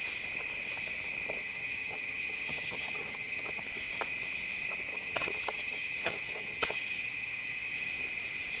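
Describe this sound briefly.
Steady chorus of night insects, high and unbroken, with scattered light clicks and scrapes from raccoons' claws on a vinyl couch as they clamber and rummage over it.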